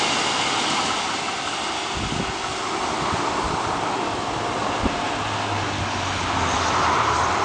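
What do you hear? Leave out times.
Trains running through a small station.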